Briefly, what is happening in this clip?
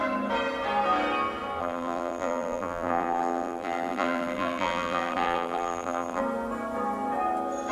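Church tower bells ringing a peal in change ringing: a continuous, even stream of overlapping bell strikes, the order of the bells shifting from row to row.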